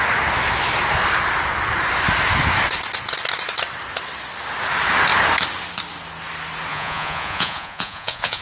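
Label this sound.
paintball marker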